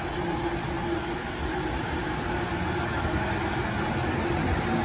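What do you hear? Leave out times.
JR East E231-series electric commuter train pulling away from the platform. Its traction motors whine at a few steady pitches over the rumble of the wheels on the rails, and the whole sound grows steadily louder as the cars move past.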